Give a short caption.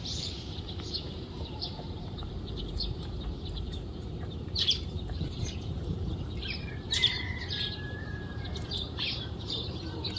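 A flock of Eurasian tree sparrows chirping faintly.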